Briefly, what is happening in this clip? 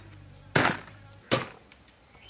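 Heavy chopper blade hacking through a singed goat leg, bone and all, onto a wooden log used as a chopping block.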